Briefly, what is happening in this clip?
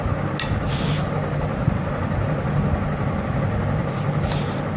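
Steady low hum of a running engine or motor.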